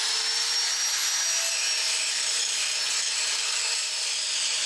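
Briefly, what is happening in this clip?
A 4-inch angle grinder's wheel grinding a steel blade, with a steady high whine.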